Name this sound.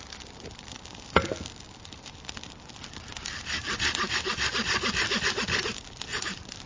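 hand saw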